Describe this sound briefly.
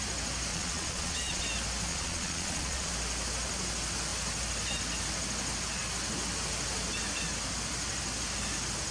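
Honeybees humming steadily at the entrance of a crowded nuc hive, over a low rumble and a steady high hiss.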